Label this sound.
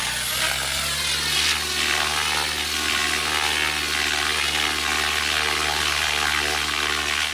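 model helicopter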